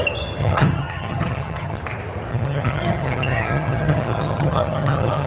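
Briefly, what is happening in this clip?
Basketball game sounds on a hardwood gym floor: a ball bouncing, short high sneaker squeaks and a steady chatter of voices from players and spectators.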